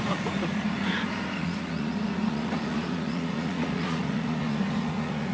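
Excavator's diesel engine running steadily at a constant speed, a low even hum.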